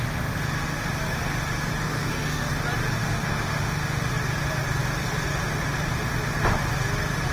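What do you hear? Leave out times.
A steady engine drone at idle, with about four short, sharp metallic knocks.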